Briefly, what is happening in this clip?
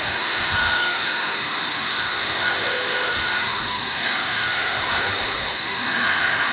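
Homemade CNC router engraving fibreboard: the spindle runs with a steady high whine as the bit cuts the groove.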